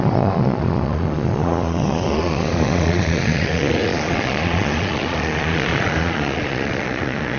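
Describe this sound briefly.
Jet airliner passing overhead after takeoff.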